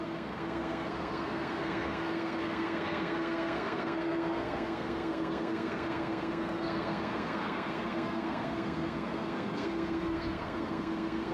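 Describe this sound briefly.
Boeing 777-200ER's twin jet engines at takeoff thrust: a steady rumble with a constant low hum during the takeoff roll.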